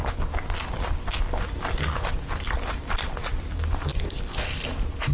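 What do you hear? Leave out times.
Close-miked chewing of puri and spicy egg masala: a quick run of wet mouth clicks and squelches.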